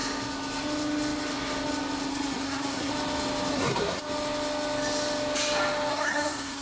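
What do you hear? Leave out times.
Steady hum of a workshop machine running, with a few metal clinks and knocks as a steel rebar coupler sleeve and its steel ring are handled and set into a steel jig.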